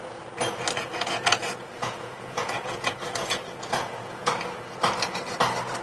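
Sharp knife cutting a pejerrey fillet off the backbone, the blade scraping and ticking along the spine and against a plastic cutting board in faint, short, irregular strokes, a few a second.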